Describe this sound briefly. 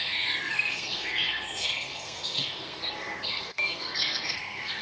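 A woodland chorus of songbirds.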